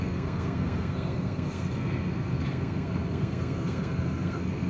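MAZ city bus's diesel engine idling while the bus stands at a stop, a steady low rumble heard inside the passenger cabin. A faint short tone sounds about four seconds in.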